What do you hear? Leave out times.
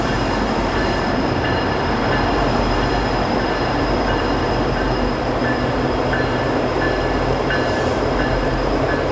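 Norfolk Southern diesel-electric freight locomotives approaching and passing close by: a loud, steady rumble of engines and wheels on rail, with a few thin high tones held throughout and three brief high hisses.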